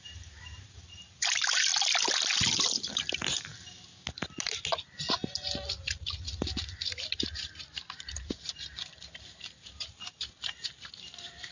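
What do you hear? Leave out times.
Water splashing and dripping in a plastic basin as a kitten is washed by hand.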